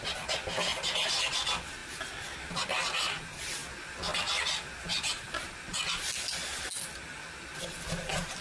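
Paint-marker nib scratching across a cardboard notebook cover in short strokes as a silver tag is written with a Uni-Paint PX-20 oil-based marker. A couple of sharp clicks near the end.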